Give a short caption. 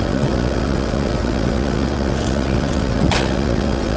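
A steady machine hum with a constant low drone fills the room.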